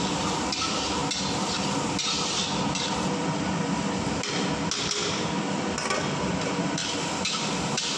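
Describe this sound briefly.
Long steel ladle knocking and scraping against an iron kadhai while chopped green chillies, onions and potatoes fry in hot oil, over a steady hiss of frying.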